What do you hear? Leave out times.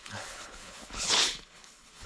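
A person moving out of a truck cab.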